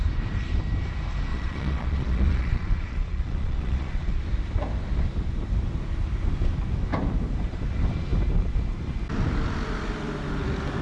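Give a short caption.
John Deere 7R 330 tractor's six-cylinder diesel running steadily under load, pulling a Köckerling Quadro cultivator.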